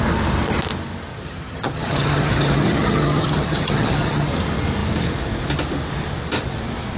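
Screwdriver working screws on a microwave oven's metal chassis to free its control board: a few sharp metallic clicks, the loudest about six and a half seconds in, over a steady low hum.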